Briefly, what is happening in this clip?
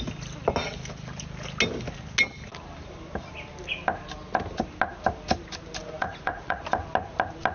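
Cleaver chopping on a round wooden chopping block.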